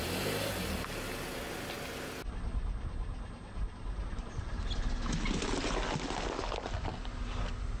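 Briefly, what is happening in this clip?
Car tyre rolling slowly over whole bell peppers on asphalt and crushing them, with crunching and cracking that swells several times over the car's steady low rumble.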